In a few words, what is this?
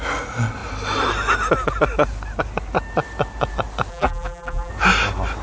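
laughter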